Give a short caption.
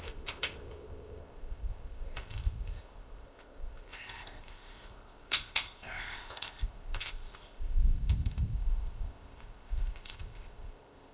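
Ratcheting torque wrench on the ARP head-stud nuts of an LS1 cylinder head, during the final tightening pass to 75 foot-pounds. Scattered sharp metallic clicks come at uneven intervals, with low thuds and clunks from working the wrench in the engine bay.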